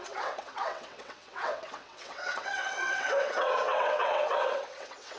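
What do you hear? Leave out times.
A rooster crowing.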